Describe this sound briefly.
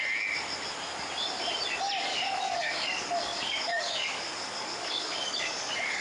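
Morning birdsong.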